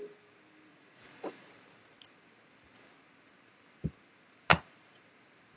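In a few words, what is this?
mouse click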